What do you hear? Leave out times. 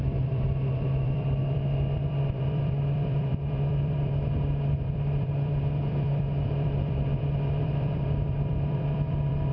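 Yamaha R6's inline-four engine running at a steady cruising speed with wind rush over the microphone, its pitch holding nearly constant.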